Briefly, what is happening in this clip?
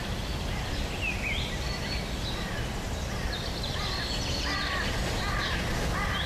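Birds calling over a low background rumble of outdoor ambience.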